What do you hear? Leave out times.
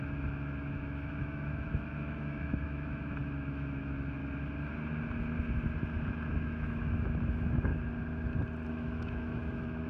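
Snowmobile engine running steadily under way, heard from the rider's seat.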